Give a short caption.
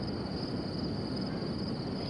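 Ocean surf breaking, a steady rush of noise.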